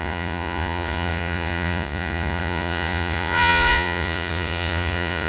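Kubota compact tractor's diesel engine running low and steady as the tractor creeps down a steel loading ramp off a truck. About halfway through, a vehicle horn gives one short toot, the loudest sound.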